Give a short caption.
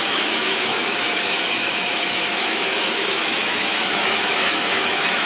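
Shark Powered Lift Away NV681UKT bagless vacuum cleaner switched on and running steadily, sucking through the dusting brush on its hose, with a constant hum over the rush of air.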